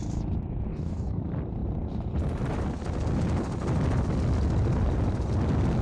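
Wind buffeting the phone's microphone during a motorbike ride, over the rumble of the engine and the road. The noise grows louder and fuller about two and a half seconds in.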